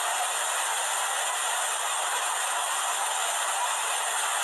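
Muddy floodwater rushing past in a fast torrent, a steady, even rush of water noise.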